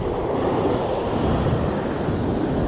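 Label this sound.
ocean waves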